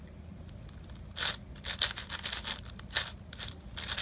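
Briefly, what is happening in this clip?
Plastic layers of a big magnetic speedcube (YJ MGC) being turned fast during a solve: bursts of rapid clicking and clacking with short pauses between them.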